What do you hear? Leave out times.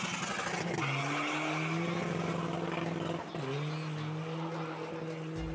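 Tuned Volkswagen Polo TDI diesel engine launched at full throttle and pulling hard through the gears, with the pitch falling back at each gear change.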